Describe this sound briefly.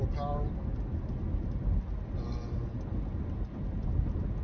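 Steady low rumble of road and engine noise inside the cabin of a car moving at highway speed.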